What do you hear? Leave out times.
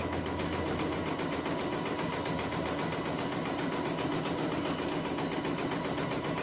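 Computerized embroidery machine stitching a test design, its needle running at a steady fast rate.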